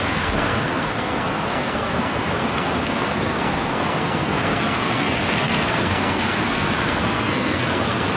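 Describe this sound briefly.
Steady rush of water flowing over the rocks and small cascades of a forest stream below a waterfall, even and unbroken, with a few faint knocks.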